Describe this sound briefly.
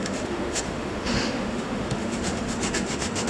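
Small fine-toothed hobby saw cutting through the base of a die-cast toy truck. It starts with a few separate strokes.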